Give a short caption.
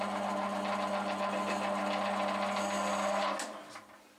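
Foreman TB1835 mini metal lathe running with a steady motor and spindle hum.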